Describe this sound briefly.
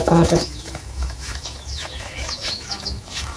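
Free-range chickens, hens and roosters, clucking now and then.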